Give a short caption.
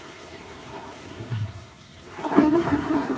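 Toilet flushing: a sudden rush of water swirling down the bowl.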